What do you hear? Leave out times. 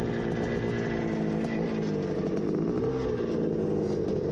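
Two-stroke dirt bike engine under way, its pitch rising and falling repeatedly as the throttle is opened and closed and the gears change.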